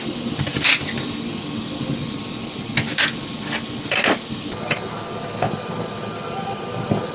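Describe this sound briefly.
Chef's knife cutting raw sweet potato on a cutting board.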